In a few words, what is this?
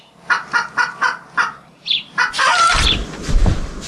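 chicken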